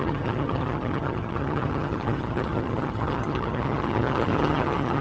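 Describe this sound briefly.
Steady rushing noise of heavy rain and a swollen river in flood.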